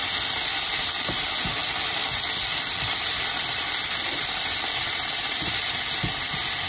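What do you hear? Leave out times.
Shredded cabbage frying in a nonstick frying pan, a steady sizzle and hiss, with soft scrapes of a silicone spatula as it is stirred now and then.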